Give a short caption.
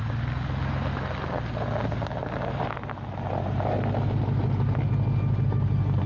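A Chevrolet Silverado Z71 pickup truck's engine running steadily as the truck drives past through snow, with its tyres crackling over the packed snow.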